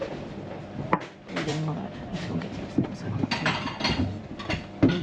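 Clinks and knocks of crockery and cutlery on a café table, mixed with indistinct voices; a sharp knock about four and a half seconds in is the loudest sound.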